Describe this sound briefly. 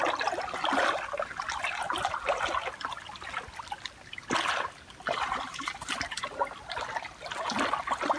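Hands stirring and groping through shallow muddy water, with irregular sloshing and trickling splashes that come and go.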